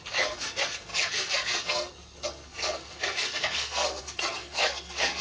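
Metal spatula scraping around the bottom of a kadai, stirring a thick, nearly dry fish masala: a rhythmic rasping of about two to three strokes a second. The scraping keeps the thickened masala from sticking to the bottom of the pan.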